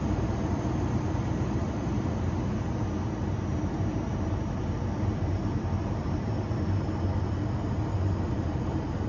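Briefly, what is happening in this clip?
Cabin noise of an Aerospool WT9 Dynamic light aircraft in flight: a steady engine and propeller drone.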